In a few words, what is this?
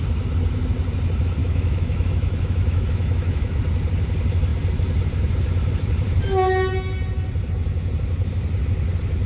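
train horn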